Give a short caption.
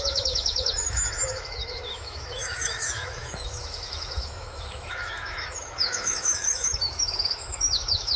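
Birds singing at dawn: many high chirps and rapid trills, with repeated lower calls, over a steady low rumble.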